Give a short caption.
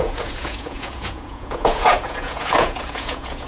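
A 2021 Panini Phoenix football card box being opened by hand and its wrapped packs slid out: faint cardboard and wrapper rustling.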